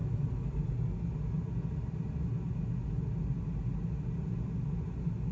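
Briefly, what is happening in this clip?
2003 Carrier gas furnace running fired, with a steady low rumble. Its replacement inducer motor runs smoothly, without the clanking of the worn old motor.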